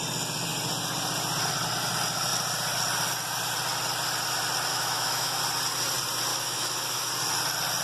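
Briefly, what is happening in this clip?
Chevrolet Cheyenne 10 pickup's four-barrel carbureted V8 idling steadily on the choke's fast-idle setting, at about 1600 RPM, a little high, just after starting.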